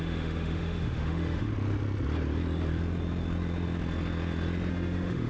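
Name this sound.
ATV engine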